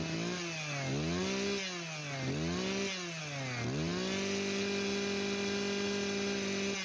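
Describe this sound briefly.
TH26 two-stroke brush cutter engine running: it idles.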